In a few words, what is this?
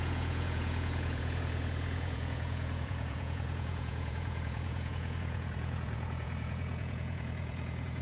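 mower engine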